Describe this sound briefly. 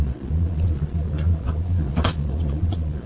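Irregular small clicks and metallic ticks from a thin metal tool and fingertips working against the aluminium back of an Apple LED Cinema Display, over a steady low hum.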